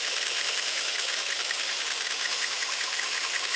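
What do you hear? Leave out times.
Toyota 2NZ-FE 1.3-litre VVT-i four-cylinder petrol engine idling warm and steady, with a fast light ticking over its running. A Toyota mechanic judged this noise normal.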